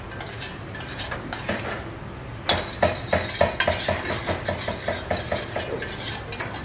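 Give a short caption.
Metal ladle and spoon clinking and scraping against small stainless-steel saucepans as sauce is spooned in and stirred, over a steady kitchen background.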